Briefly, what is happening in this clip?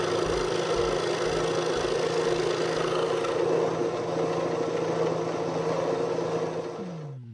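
An electric power tool running on wood with a dense, loud cutting noise over a steady motor hum.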